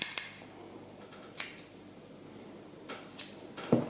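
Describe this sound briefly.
Small metal fly-tying tools being handled at the bench.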